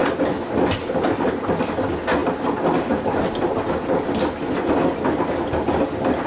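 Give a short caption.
Samsung Eco Bubble front-loading washing machine mid-wash: the drum turning.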